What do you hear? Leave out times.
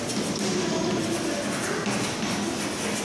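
Chalk writing on a chalkboard: scratching strokes and taps.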